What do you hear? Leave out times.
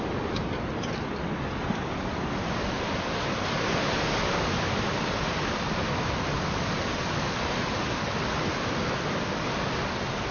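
Turbulent water surging and churning out below concrete outlet gates, a loud, steady rushing noise.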